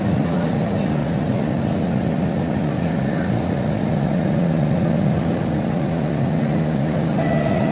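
Steady low hum of a stationary C151 train car's onboard equipment and ventilation, with several steady tones coming in about seven and a half seconds in.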